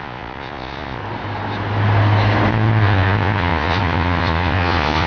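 Traffic noise from a vehicle going by on the road beside the field: a steady rushing hum that swells about two seconds in and holds.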